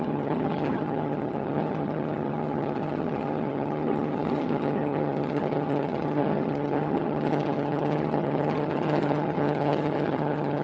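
Cabin noise inside a moving road vehicle: steady engine and road hum with a constant higher whine running through it.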